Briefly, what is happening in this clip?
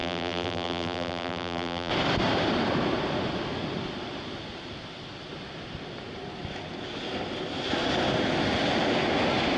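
Ocean surf breaking and washing up the beach.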